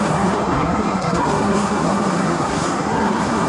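Homemade waste-oil burner stoves running with their small electric blower fans forcing air into the flames: a steady rushing roar with an even hum underneath and a few faint light ticks.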